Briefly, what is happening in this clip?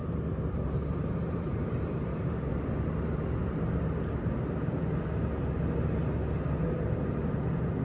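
Airliner cabin noise in flight: the steady rumble of the jet engines and airflow heard from inside the passenger cabin.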